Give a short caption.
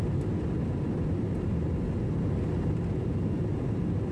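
Jet airliner engines and airflow heard from inside the passenger cabin: a loud, steady low rumble while the plane taxis on the ground.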